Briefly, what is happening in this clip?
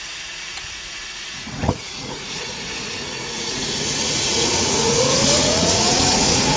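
Homemade axial jet engine starting up.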